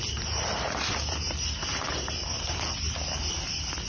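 Footsteps and rustling in dry leaf litter and twigs, with scattered crackles and a sharp snap about a second in.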